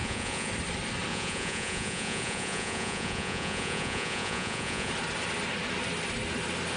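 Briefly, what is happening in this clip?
Sikorsky S-76 helicopter's twin turboshaft engines running on the ground with the main and tail rotors turning, a steady loud rush with a high turbine whine on top.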